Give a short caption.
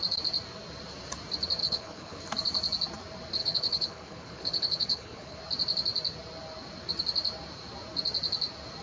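An insect calling in a steady rhythm.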